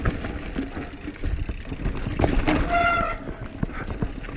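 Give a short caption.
Diamondback Mission 1 mountain bike descending a dirt trail at speed: a steady rattle of the frame, chain and suspension with frequent knocks as the tyres hit roots and bumps, over a low rumble of wind on the microphone.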